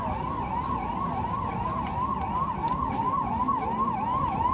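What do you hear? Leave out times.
Emergency vehicle siren in a fast yelp.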